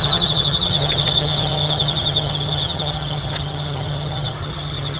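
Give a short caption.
Crickets chirping in a continuous fast-pulsing trill, with a fainter, higher insect trill coming and going and a steady low hum underneath.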